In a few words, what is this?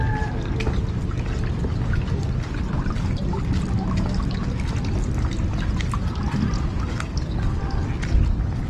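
rooster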